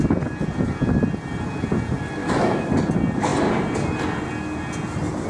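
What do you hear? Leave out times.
Gusty wind buffeting the microphone on an open ship's deck, over a low steady rumble.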